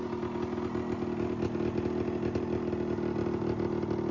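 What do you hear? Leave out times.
1974 Can-Am 125 Pro Circuit dirt bike's two-stroke single-cylinder engine, fitted with a spark-arrestor muffler, run for a stationary sound-level test.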